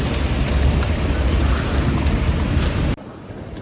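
Outdoor street ambience with wind rumbling on the phone microphone and a steady hiss, which cuts off suddenly about three seconds in to a much quieter station hush.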